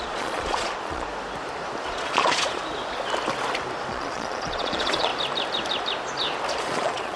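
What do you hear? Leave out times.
Steady rush of a river.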